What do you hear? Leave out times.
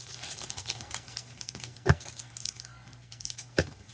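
Glossy gift-wrapping paper crinkling and rustling as a box is wrapped and the paper folded and creased by hand, with a few sharp clicks. A steady low hum runs underneath.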